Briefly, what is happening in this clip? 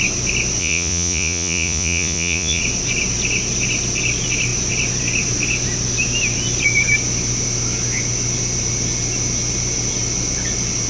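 Outdoor ambience dominated by a steady, high-pitched insect drone.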